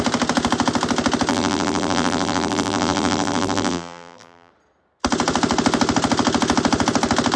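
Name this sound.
machine gun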